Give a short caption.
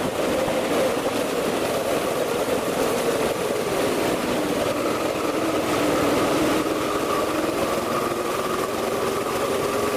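Go-kart heard from onboard, running at speed around the track, loud throughout.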